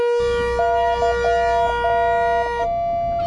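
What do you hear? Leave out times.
Horns blown as a farewell signal between boats. Several sustained blasts at different pitches overlap.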